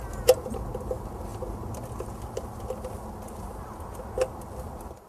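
Two sharp clicks of parts being fitted into the air conditioner's sheet-metal control box while a relay is mounted, the louder one about half a second in and another near the end. Faint bird calls and a low outdoor rumble underneath.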